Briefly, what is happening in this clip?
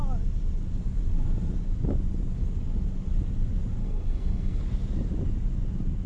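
Steady, loud low rumble inside a car, with wind buffeting the microphone and faint voices now and then.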